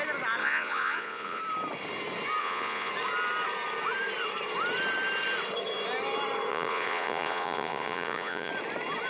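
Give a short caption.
Army helicopter running close by, its rotor and turbine giving a steady noise with a thin high whine, as it flies low over a field and sets down. Bystanders' excited voices call out over it.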